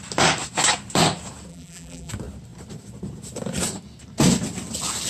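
A cardboard shipping box and packing paper being handled and cleared away: a few sharp knocks and rustles in the first second or so, then a louder thump about four and a half seconds in.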